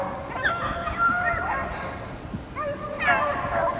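Several beagles baying and yelping in overlapping, gliding cries while running a rabbit's trail.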